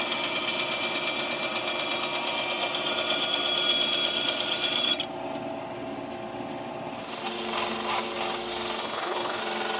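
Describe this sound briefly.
Bandsaw running and cutting through a wooden block.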